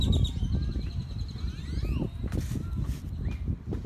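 Birds chirping, with short trilled and gliding calls, over a loud low rumble of wind on the microphone.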